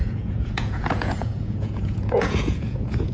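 Rigid Cardboard Cartier presentation boxes being handled: a few light knocks and taps as the lid is lifted off and the jewellery case is moved and set down, about half a second in, again just after, and once more past halfway.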